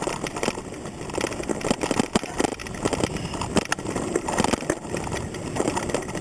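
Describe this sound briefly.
Mountain bike rattling and jolting over a rough dirt trail, its frame noise carried straight into a handlebar-mounted camera: a dense clatter with many sharp knocks.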